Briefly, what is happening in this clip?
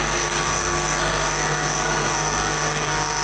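Steady electrical hum made of several constant tones over faint room tone, unchanging throughout.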